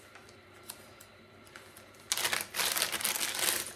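Small bag rustling and crinkling as a wax melt is pulled out of it, a burst of about a second and a half past the middle, after faint handling clicks.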